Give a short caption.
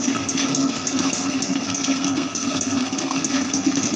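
Electric dough mixer running steadily, its hook kneading bread dough in a steel bowl: an even motor hum with the churn of the dough.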